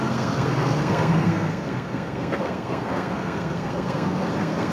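Small school bus's engine running as the bus drives slowly forward and turns, a steady low rumble with road noise.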